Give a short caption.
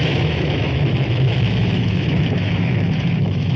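TBF Avenger's radial piston engine and propeller droning steadily in flight.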